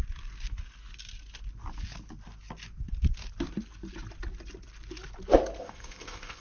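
Plastic jerrycan and jug being handled, giving scattered light clicks and knocks with one sharper knock about five and a half seconds in, over a low steady rumble.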